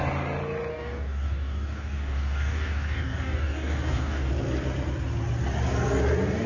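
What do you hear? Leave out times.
4x4 vehicle engines running and revving, rising and falling in pitch again and again, with the sound changing abruptly several times as one clip cuts to the next.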